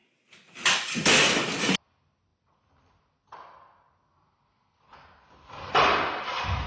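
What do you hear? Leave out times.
A person falling from a home dance pole onto a wooden floor.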